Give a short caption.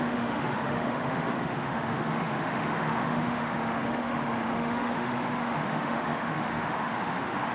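Massey Ferguson 445 tractor's diesel engine running steadily, with an even low hum in its note throughout.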